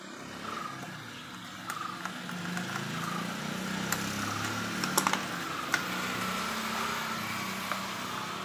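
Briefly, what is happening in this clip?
A motor vehicle engine runs nearby.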